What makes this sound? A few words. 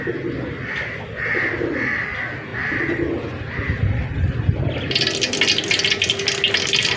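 deep frying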